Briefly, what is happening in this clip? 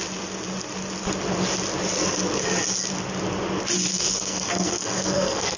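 Adai dosa sizzling in oil on a hot dosa tawa.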